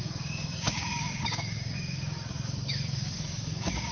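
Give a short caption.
Outdoor ambience.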